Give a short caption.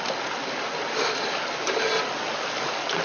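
Shallow stream water trickling steadily, with intermittent knocks and clatters as a metal mini sluice and its green Dream Mat are handled and rinsed over a plastic tub of water. This is the clean-out of the sluice's gold concentrate.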